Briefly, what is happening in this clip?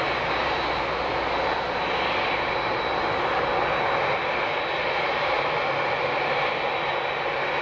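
Boeing 787-9 jet engines running steadily as the airliner taxis: a loud, even rush with a thin high whine on top.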